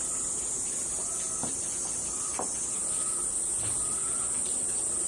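Steady high-pitched chirring of an evening insect chorus, with two light clicks about one and a half and two and a half seconds in from a knife working a zongzi open on a plate.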